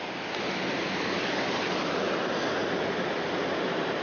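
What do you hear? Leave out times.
Steady rushing wash of ocean surf.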